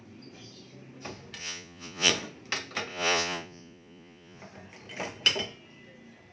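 Short clusters of light clicks and clatter from hands handling string, tools and clamps at a badminton racket stringing machine.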